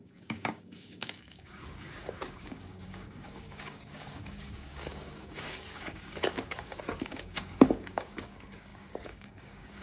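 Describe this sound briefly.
Sponge swirling and scrubbing thick wet Comet cleanser paste around a sink bowl: wet scrubbing dense with small irregular crackles and pops of the foam.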